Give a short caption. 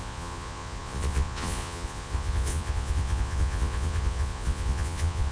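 Computer keyboard keystrokes.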